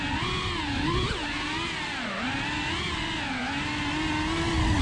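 Brushless motors and propellers of a 3.5-inch cinewhoop FPV drone whining, the pitch wavering up and down constantly as the throttle changes.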